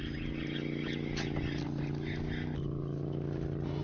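An engine running steadily at an even, unchanging pitch.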